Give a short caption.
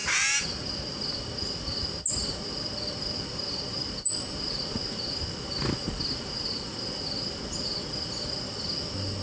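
Black-capped chickadee and tufted titmouse giving alarm calls.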